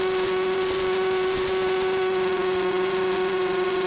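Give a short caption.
Electric motor and propeller of a Mini Skywalker RC plane running at steady throttle, a sustained whine picked up on board over air rush.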